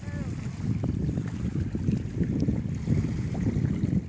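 Wind buffeting the phone's microphone, a steady low rumble, with a brief voice sound about a quarter of a second in.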